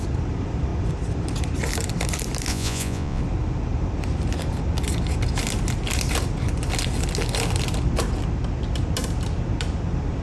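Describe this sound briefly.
Plastic-wrapped amenity sachets crinkling and rustling as they are picked through in a plastic amenity box, with light clicks of its hinged lid, over a steady low hum.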